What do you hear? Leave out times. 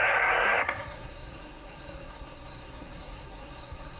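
Railroad radio transmissions over a scanner: two bursts of tinny, muffled voice.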